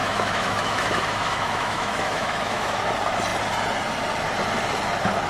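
A vehicle engine running steadily at low revs, a constant even hum with no changes in speed.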